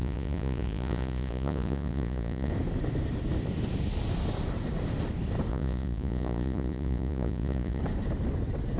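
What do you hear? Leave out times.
Steady low rumble of a moving vehicle driving on the road, heard from on board, with a faint steady high whine.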